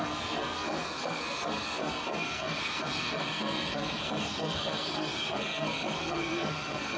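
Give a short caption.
Small steam tank locomotive hauling a coach.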